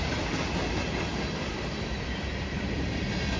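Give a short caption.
BNSF diesel freight locomotive approaching and passing.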